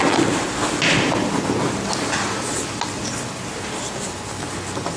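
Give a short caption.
Hands handling cotton fabric at a stopped sewing machine.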